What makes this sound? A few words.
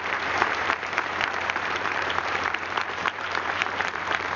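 applause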